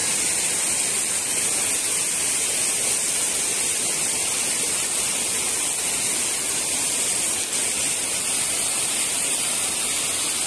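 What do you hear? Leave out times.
A rocky stream rushing and splashing over boulders in small cascades, a steady loud rush of water.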